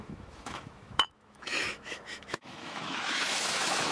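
A sharp click about a second in, then a brief rough noise. Near the end comes the loudest part, the hiss of snow spraying under a snowboard's edge as it carves up a snow wall, swelling and then cutting off.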